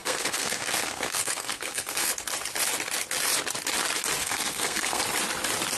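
Kraft-paper padded envelope being torn open and crumpled by hand while a plastic-wrapped parcel is pulled out of it: a continuous run of irregular crinkles and crackles.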